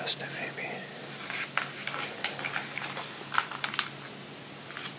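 Glossy magazine pages handled and turned by hand: quiet paper rustling with scattered small ticks and crinkles.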